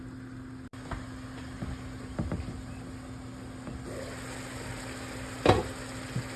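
Coconut curry sauce simmering and sizzling in a pan under a glass lid; the sizzle grows louder a little past the middle as the lid is lifted. One sharp clink of metal or glass on the pan comes about five seconds in.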